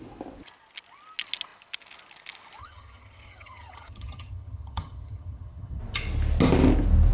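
Small metal carburettor parts clicking and tapping against each other in the hands, in a quick irregular run of sharp ticks, as the diaphragm cover of a Keihin 26/30 DC carburettor is fitted back in place.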